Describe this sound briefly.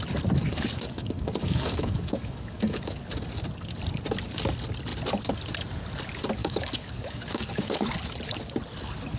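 Sea water lapping and slapping against the hull of a small outrigger boat: a steady low rush of water and wind, broken by many short, irregular knocks and splashes.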